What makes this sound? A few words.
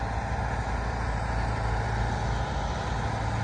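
truck engine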